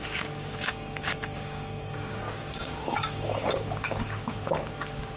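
A run of small clicks, knocks and clinks, busiest in the middle of the stretch, as a glass bottle is handled at an open refrigerator, over a faint steady hum.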